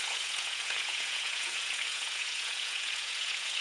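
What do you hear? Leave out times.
Sausages sizzling in oil in a non-stick frying pan, a steady hiss.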